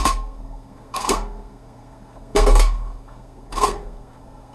Sound effects > Objects / House appliances
OBJCont-Blue Snowball Microphone, CU Lunchbox, Metal, Pick Up, Set Down Nicholas Judy TDC
A metal lunchbox picking up and setting down.
Blue-Snowball, lunchbox